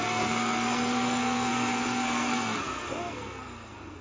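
Toyota Land Cruiser FJ40's engine revved hard and held at high revs under load as the off-road 4x4 climbs out of a muddy creek with its wheels spinning in the mud, then the revs fall away about two-thirds of the way through.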